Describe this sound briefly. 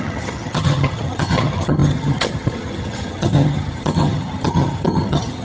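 A heavy butcher's knife chopping through goat ribs onto a wooden log chopping block.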